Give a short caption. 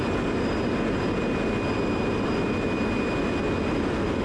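Steady drone of a ship's engine-room machinery running, an even roar with a faint constant high whine over it.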